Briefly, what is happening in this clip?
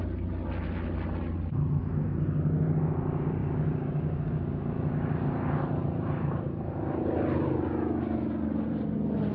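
Grumman TBM-3 Avenger's Wright R-2600 fourteen-cylinder radial engine and propeller running hard in display flight.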